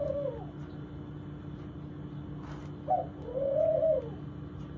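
A pet bird calling twice. Each call is a short note followed by a longer note that rises and falls; the first call tails off at the very start and the second comes about three seconds in.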